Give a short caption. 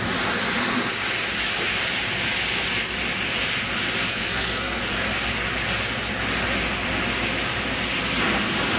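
Steady hissing of a fire hose spraying water onto a burning car, the water flashing to steam on the hot wreck, with an engine humming steadily underneath.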